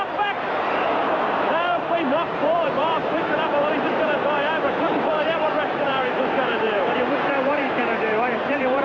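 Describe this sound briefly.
Large stadium crowd shouting and cheering, many voices overlapping at a steady level.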